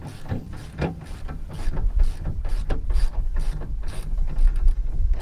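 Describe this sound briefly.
Hand ratchet clicking as it tightens a bed rail mounting screw, in irregular short runs of clicks.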